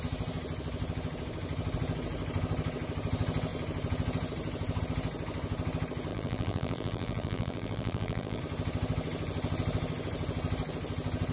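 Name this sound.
spray gun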